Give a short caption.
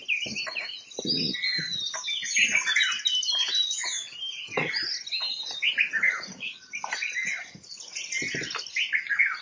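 Small birds chirping and calling almost without pause, many overlapping quick high calls.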